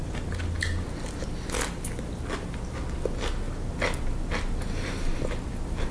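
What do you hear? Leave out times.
Close-up eating sounds: a metal fork clicking and scraping against a ceramic bowl at irregular moments, with chewing of pan-fried potatoes and vegetables.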